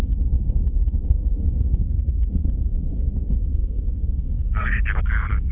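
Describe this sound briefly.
Soyuz rocket's four liquid-fuel strap-on boosters and core engine firing in ascent, heard as a steady low rumble.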